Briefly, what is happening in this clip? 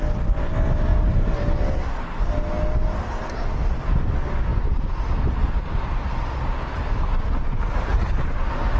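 Street traffic heard from a moving bicycle: a steady low rumble.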